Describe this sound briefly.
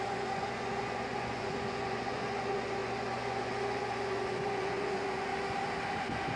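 Diesel-engine-driven fire pump running steadily under test, with a high-pressure water jet rushing from a hand-held fire nozzle; a steady hum with a constant tone over it.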